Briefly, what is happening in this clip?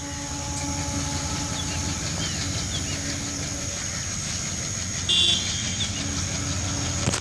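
WDM-3A diesel locomotive's ALCO engine chugging in the distance, a steady low rumble with a few held tones.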